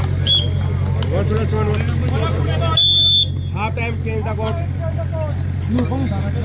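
Referee's whistle in a kabaddi match: a brief pip under half a second in, then a shrill half-second blast about two and a half seconds in. Both sound over spectator chatter and a steady low hum.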